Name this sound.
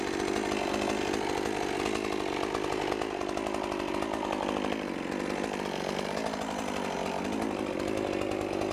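chainsaw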